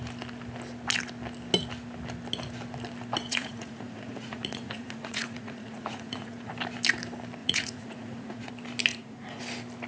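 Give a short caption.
Close-miked eating of instant noodles and boiled egg: irregular wet mouth clicks and chewing, with a fork tapping on a glass plate, over a steady low hum.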